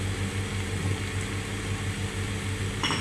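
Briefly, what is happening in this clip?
Chicken pieces sizzling in a frying pan over a gas burner.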